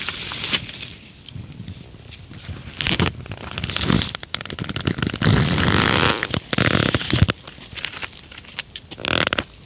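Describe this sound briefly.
Dry fallen leaves and twigs rustling and crackling as someone moves through leaf litter on the forest floor, with scattered sharp snaps.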